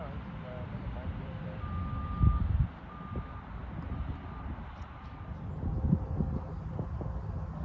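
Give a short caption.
A driver strikes a golf ball off the tee with a sharp crack.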